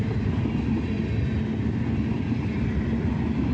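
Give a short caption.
Loaded freight train cars rolling past at speed close by: a steady, loud rumble of steel wheels on rail, with a faint high squeal wavering above it.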